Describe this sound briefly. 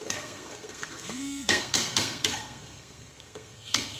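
A metal spoon knocking and scraping against a metal pot while stirring thick semolina halwa: scattered sharp clinks.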